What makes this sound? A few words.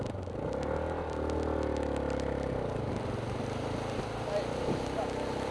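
motorcycle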